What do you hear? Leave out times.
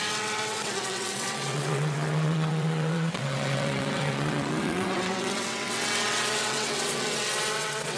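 Sports-prototype and GT race cars running past one after another, their engines rising and falling in pitch as they brake and accelerate.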